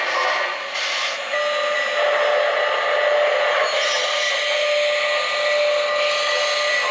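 Sound system of an O-gauge Norfolk & Western J-class 4-8-4 model steam locomotive hissing steam in loud spells, with a long steady whistle coming in about one and a half seconds in and holding on.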